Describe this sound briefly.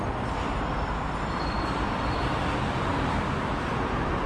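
Steady road traffic on a wide city avenue: cars and buses passing in a continuous hum.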